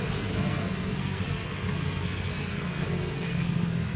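An engine running steadily: a low, even hum under a broad hiss.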